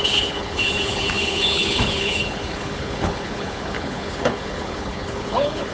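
Roadside traffic noise around a car, with a high steady beeping tone through the first two seconds or so and three sharp knocks spread through the rest.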